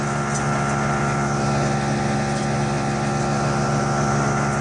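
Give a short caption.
Agrinova Zakandra drum wood chipper running steadily under load while shredding pine branches and needles, a constant engine-and-drum hum with a few sharp cracks.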